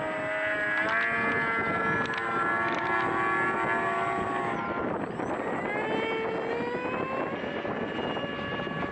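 Radio-controlled model aircraft motor and propeller running, with several steady tones that shift in pitch with the throttle and a rising glide about five and a half seconds in.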